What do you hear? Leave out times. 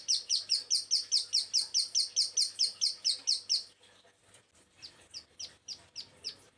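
Female ciblek sawah (prinia) calling.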